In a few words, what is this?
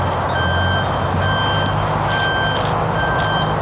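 reversing alarm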